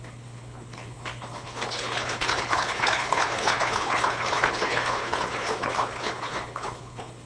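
Audience applauding: a few scattered claps about a second in swell into steady applause, which dies away near the end.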